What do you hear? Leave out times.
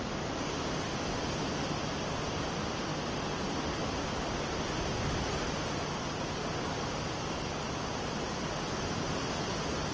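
Steady rushing wind noise.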